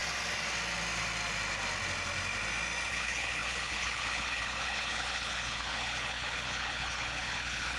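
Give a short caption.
Farm tractor's diesel engine running steadily under load as it pulls a tine cultivator through ploughed soil.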